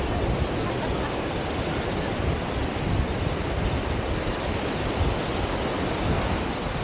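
Steady wash of sea surf and wind, with wind buffeting the microphone.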